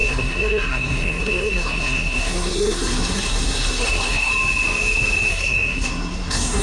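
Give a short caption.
Steel wheels of a steam-hauled train squealing against the rails: a high steady squeal with a lower tone beneath it, breaking off briefly a few times, over the steady rumble of the cars rolling along the track.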